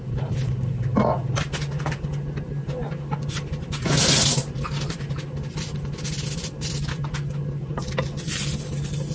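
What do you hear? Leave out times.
A slotted spatula scraping and tapping rapidly against a nonstick frying pan while folding an omelette, over a low steady hum.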